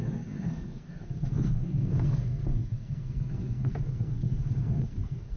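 Kayak drifting on a lake: a steady low rumble with many small knocks and taps against the hull and gear.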